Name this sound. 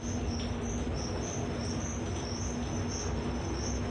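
cricket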